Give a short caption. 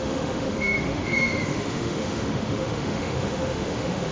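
Steady machine hum of an escalator running inside an enclosed metal tube, with one low tone throughout. A few short, high-pitched whistle-like chirps cut in.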